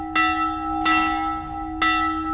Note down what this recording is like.
The sound of the noon church bells on a sunny, mild windy late summer day. In the background the sound of traffic from the nearby main road. Tandel, Kirche, Glocken, Das Geräusch der Mittagsglocken der Kirche an einem sonnigen milden windigen Spätsommertag. Im Hintergrund das Geräusch von Verkehr von der nahen Hauptstraße. Tandel, église, cloches, Le son du carillon de midi à l’église enregistré un jour d’été ensoleillé et légèrement venteux. Dans le fond, on entend le bruit du trafic sur la grand route proche.